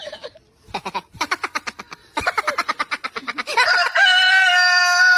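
A rooster crowing: a quick run of short clucking calls, then from about four seconds in one long, steady crow that drops off just before the end.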